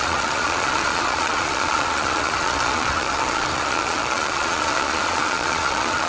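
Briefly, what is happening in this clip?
Steady monsoon rain pouring onto a wet paved patio.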